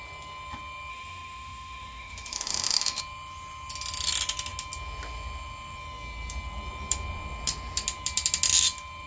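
Clicking and scraping of an iPhone's display assembly being worked against its metal frame, in short bursts, ending in a quick run of sharp clicks near the end.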